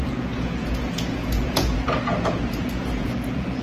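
Sparse small clicks and crackles of boiled crab and shrimp shells being picked apart and eaten by hand, over a steady low hum.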